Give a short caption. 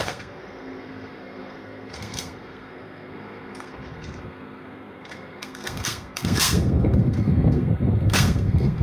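Nerf foam-dart blasters being handled and switched.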